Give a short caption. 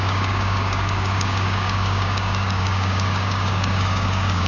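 John Deere 4640 tractor's 7.6-litre turbocharged six-cylinder diesel running steadily under load while pulling a PTO-driven manure spreader that is throwing out manure.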